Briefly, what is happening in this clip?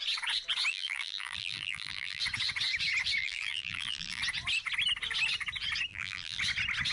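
Dense, continuous chorus of bulbul calls, yellow-vented bulbuls (trucuk) and sooty-headed bulbuls (kutilang) chattering over one another as a bird-lure recording.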